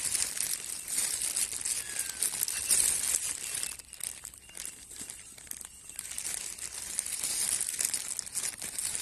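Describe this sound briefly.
Plastic bread bag crinkling in repeated swells as it is handled. A few short, faint falling bird chirps come and go.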